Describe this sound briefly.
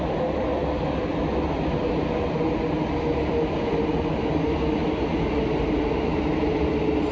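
Prague Metro train running through a tunnel: a steady rumble of wheels on rail, with a motor whine that slowly falls in pitch as the train slows toward a station.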